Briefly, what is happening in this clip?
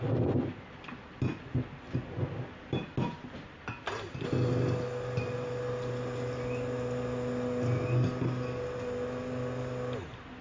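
Several knocks and clinks of utensils against the containers.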